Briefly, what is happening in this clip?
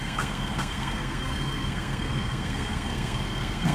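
Motor vehicle engines idling in the street, a steady low hum.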